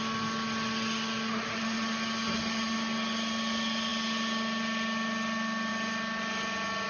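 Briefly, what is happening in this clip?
Hydraulic power unit of a vertical baling press.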